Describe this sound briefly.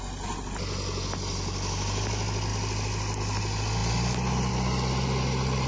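JCB 3DX backhoe loader's diesel engine running steadily while the machine levels loose soil with its front bucket.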